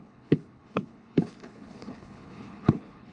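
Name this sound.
mallet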